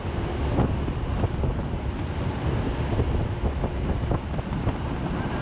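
Heavy wind buffeting the microphone while on the move, over a steady low rumble, with scattered small knocks throughout.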